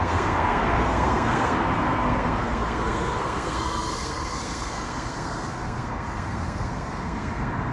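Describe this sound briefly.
GEPRC Cinelog 35 cinewhoop quadcopter flying, the whine of its ducted propellers rising and falling in pitch again and again as the throttle changes, over a steady low rumble.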